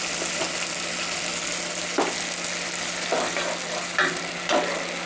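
Grated onion, garlic and pepper sizzling in hot oil in a pot while a wooden spoon stirs, with a few sharp knocks of the spoon against the pot from about two seconds in.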